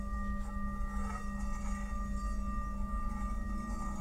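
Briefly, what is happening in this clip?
Himalayan singing bowls ringing in long, steady, overlapping tones, with a low hum strongest underneath.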